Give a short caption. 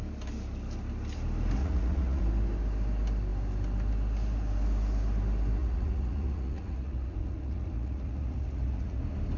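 First-generation Cummins 12-valve diesel pickup heard from inside the cab while driving.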